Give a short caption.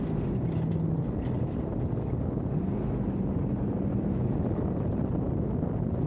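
1972 Ford Bronco race truck's engine running hard at speed under a heavy rush of wind and off-road noise.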